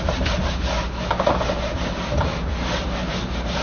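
Whiteboard eraser rubbing back and forth across a whiteboard in quick repeated strokes, wiping off marker writing, with a short knock near the end.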